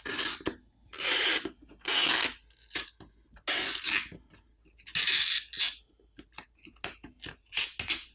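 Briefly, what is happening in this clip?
Adhesive-backed graphite heat-spreading film being peeled off a Samsung Galaxy S24 Ultra's metal midframe.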